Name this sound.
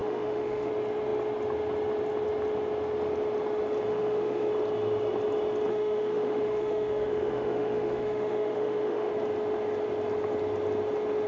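boiling pot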